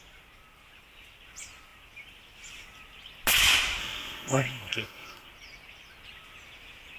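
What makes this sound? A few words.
air rifle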